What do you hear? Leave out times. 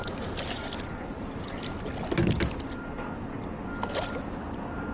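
A bass thrashing and splashing at the surface beside a kayak as it is landed by hand.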